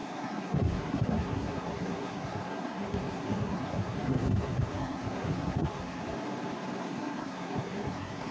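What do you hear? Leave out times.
Steady background hum and hiss, like a running fan, with irregular low rumbles and thumps scattered throughout.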